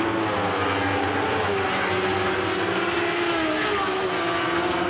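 Lightning sprint cars racing on a dirt oval: several small motorcycle engines running hard at once, their pitches rising and falling slightly as they lap the track.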